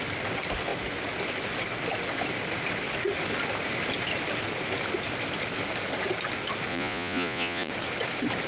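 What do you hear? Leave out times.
Light rain: scattered raindrops ticking on hard surfaces over a faint, steady hiss of rain that grows slightly louder.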